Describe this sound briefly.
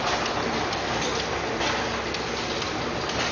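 Engines running: a steady mechanical clatter with a steady hum underneath and irregular louder knocks.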